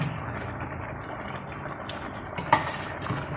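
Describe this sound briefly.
Sprite and oyster-sauce braising liquid simmering steadily around a whole chicken in a stainless steel pot, with several sharp clicks over the bubbling.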